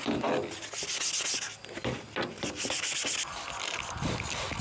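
Scotch-Brite pad scrubbing a pickup's bumper trim piece in irregular rubbing strokes, taking old gunk off the trim before it is painted.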